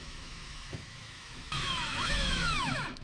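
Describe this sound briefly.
Power drill fastening the lid to the boat deck. It runs in spurts, stopping and restarting several times, and its whine slides down and back up in pitch as the trigger and load change.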